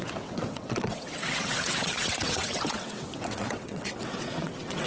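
Crab trap being hauled out of the water into a small boat: water splashing and streaming off it, with a sharp knock about a second in and a few clicks from the trap frame.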